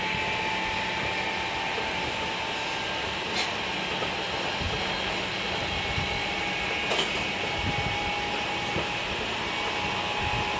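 Running sound inside a Meitetsu 5000 series electric train car, on running gear taken from the 1000 series: steady rolling and motor noise between stations. Two sharp clicks come about three and a half and six and a half seconds in.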